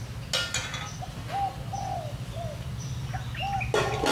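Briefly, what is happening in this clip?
Doves cooing over and over in short repeated phrases, with a steady low hum underneath. A few sharp clinks of metal utensils cut through.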